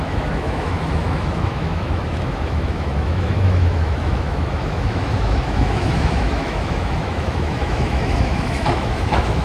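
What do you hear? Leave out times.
City traffic ambience: a steady low rumble of passing vehicles, with a few faint clicks.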